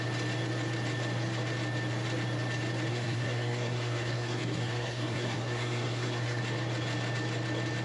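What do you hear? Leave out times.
Metal lathe running steadily while machining a Stihl MS661 chainsaw piston: a constant motor hum with a thin, steady high whine over it.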